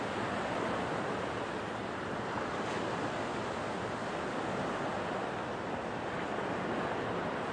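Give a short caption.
Low surf breaking on a sandy beach.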